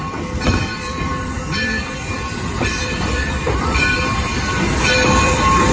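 Steam locomotive No. 60 rolling slowly past tender-first, a low rumble with a sharp clank or click about once a second, growing louder as it draws near.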